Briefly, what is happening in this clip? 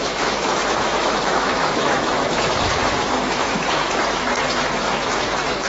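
Audience applauding, faintly.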